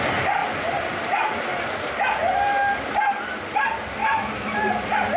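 Steady heavy rain falling, with a dog giving a run of short, high barks about one or two a second over it.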